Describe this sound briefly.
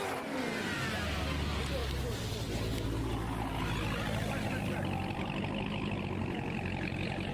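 A Dodge V8 muscle car revving hard in a burnout, tyres spinning and smoking.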